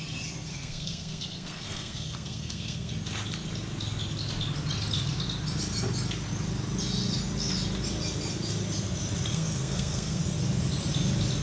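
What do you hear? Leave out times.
Sharp metal clinks and knocks from a scooter's final-drive gearbox as gears and a shaft are fitted by hand into the open case.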